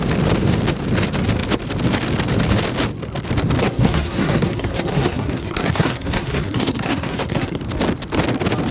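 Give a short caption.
Wind blowing across the microphone: a loud, uneven rushing noise that rises and falls in gusts.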